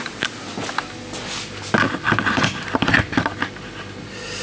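Handling noise of a Minitel's plastic case being opened: a scatter of light knocks and clicks, most of them about two to three and a half seconds in.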